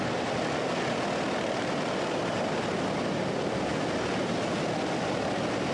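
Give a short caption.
SR.N4 cross-Channel hovercraft's four gas turbines, pylon-mounted propellers and lift fans running loud and steady as the craft comes in off the sea and up onto the hoverport apron.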